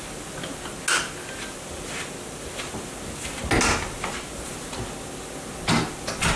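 A sharp click about a second in as a table lamp's switch is pressed, followed by a louder knock with a dull thud and two softer knocks near the end.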